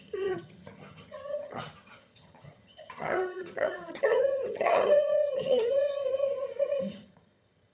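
Golden retriever whining and 'talking' in a run of short calls that rise and fall, then a longer wavering moan from about three seconds in that stops about seven seconds in. It is the talkative protest of a dog that doesn't want to be at the vet.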